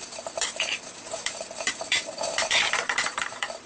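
Metal spoon scraping and clinking against a porcelain bowl and ceramic cups while scooping a saucy chicken mixture, in irregular taps and short scrapes.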